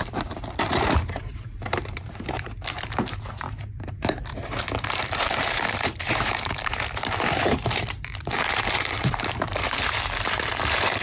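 Plastic wrapping crinkling and tearing as a sealed hobby box of baseball cards is unwrapped and opened by hand, with sharp little crackles. Sparse at first, then near-continuous from about halfway.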